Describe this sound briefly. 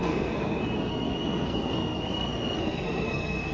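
Alstom R160A subway train pulling into an underground station.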